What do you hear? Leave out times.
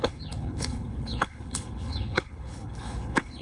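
Hatchet chopping green cherry wood.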